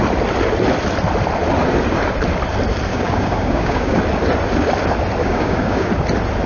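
Small waves on Lake Garda lapping and washing against the rocky shore, a steady wash of water with no single loud splash.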